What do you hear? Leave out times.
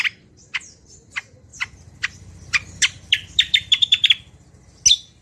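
A caged kecial kombo songbird singing hard.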